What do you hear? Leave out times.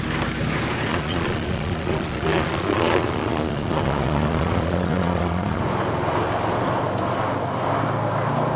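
Four-wheel drives moving slowly along a rough gravel track, engines running at low revs.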